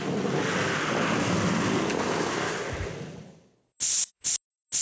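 A broad rushing noise swells and then fades out over about three and a half seconds. Then come three short, loud bursts of spray-can hiss, the last one the longest.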